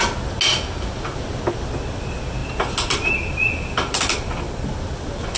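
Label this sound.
ratchet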